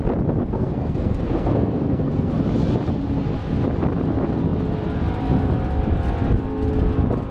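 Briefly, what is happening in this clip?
Drag-racing car engine idling with a steady low rumble in the staging lanes, with people talking nearby.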